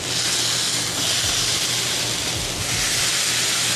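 Thick ribeye steaks sizzling on the hot grill plate of a Ninja Woodfire grill set to high. The hiss swells twice as the steaks are pressed down onto the grates for a hard sear.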